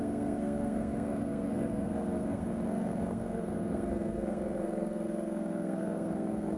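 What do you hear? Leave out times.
Federal Signal 500-DH-TT dual-tone rotating outdoor warning siren sounding steadily, a loud two-note chord whose pitch sags slightly lower over the half minute.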